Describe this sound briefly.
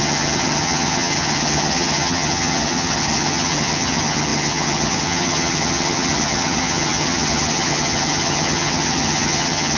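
Kaman K-MAX helicopter running on the ground before liftoff, its turboshaft engine and intermeshing twin rotors turning at a steady idle. The sound is a loud, even drone that holds the same pitch and level throughout.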